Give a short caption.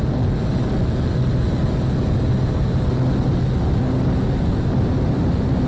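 Steady, loud rush of wind and propeller-motor hum from a radio-controlled SR22 model airplane in flight, picked up by the camera's microphone on board the plane.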